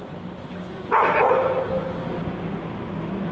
Volos, Greece - Metamorphosis Square in the afternoon
Recordings of sounds on the ground floor from a 5th floor balcony. We can hear sounds from the street, a family in a park and noises from a small construction site across from them.
13 January 2016